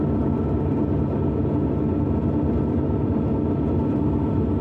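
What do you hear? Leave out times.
Passenger hydrofoil's engines running steadily underway, heard on board: a loud, even drone with several steady tones over a low rumble.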